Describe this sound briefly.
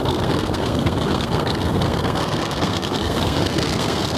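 Steady wind noise rushing over the microphone of a moving motorcycle, mixed with the steady drone of its engine at cruising speed.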